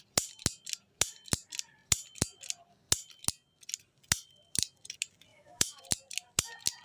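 Piezo igniter on a gas stove burner valve snapping over and over as its shaft is turned, the clicks mostly in pairs about once a second, some with a brief high metallic ring; the freshly repaired igniter is working.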